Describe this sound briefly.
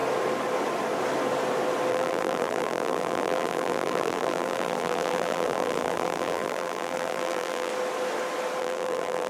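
Boat engine running steadily with water and air rushing past, heard from aboard a moving motorboat; a steady hum sits under the noise.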